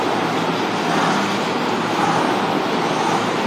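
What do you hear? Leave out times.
Chalk scratching steadily on a blackboard as a wave with many close up-and-down strokes is drawn.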